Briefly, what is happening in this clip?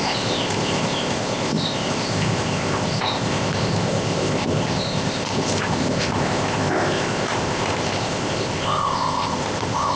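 Birds calling in the background.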